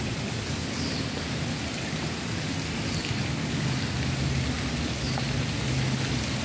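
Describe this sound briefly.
Steady forest ambience.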